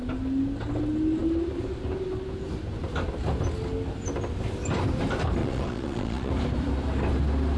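Motor-car interior sound of a JR Kyushu 103 Series 1500 electric train (MoHa 103-1502) pulling away: the MT55 traction motors give a whine that rises in pitch, twice, as the train gathers speed, over a growing low rumble, with a few knocks of the wheels over rail joints.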